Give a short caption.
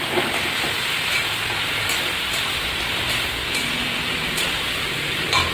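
Spatula knocking and scraping against a metal wok while chunks of smoked pork are stirred, a scattering of sharp irregular clicks over a steady hiss.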